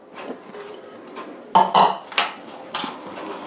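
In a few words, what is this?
mixing bowl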